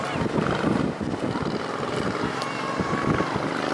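Wind noise on the microphone with scattered voices calling across a soccer field, one held shout about three seconds in.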